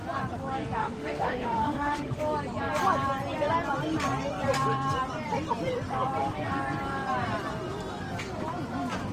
Chakkrawat, Samphan Thawong, Bangkok, Thailand - drone log 10/03/2013
Sanpeng Lane, streetnarket
(zoom h2, build in mic)